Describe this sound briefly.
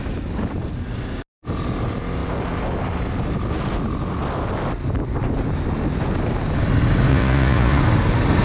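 Motorcycle riding at road speed with engine and wind noise.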